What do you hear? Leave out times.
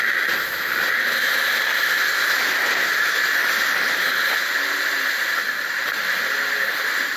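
Jet ski running at speed across open water, heard from on board: a steady rush of water, engine and wind on the microphone.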